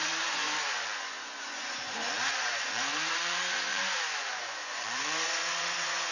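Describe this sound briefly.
STIHL MS 180 two-stroke chainsaw cutting walnut branches.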